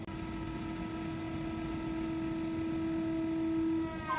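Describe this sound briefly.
Hydraulic press running with a steady, pitched motor-and-pump whine.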